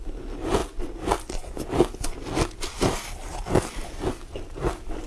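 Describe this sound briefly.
A person biting and chewing frozen ice eaten off a spoon: a dense, irregular stream of crisp cracks and crunches.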